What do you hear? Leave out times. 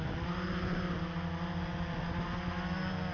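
Small multirotor drone's electric motors and propellers buzzing steadily, heard from the drone's own camera, the pitch wavering as it descends to land.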